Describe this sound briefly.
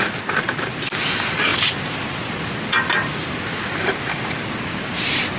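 Scattered clicks and light knocks of camp cooking gear being handled.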